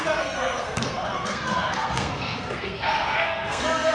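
A basketball bouncing a few times on a gym floor, amid children's voices and shouts echoing in a large hall.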